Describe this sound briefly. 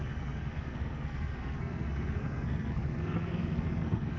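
Boat engines running under way, over a steady rush of wind and water.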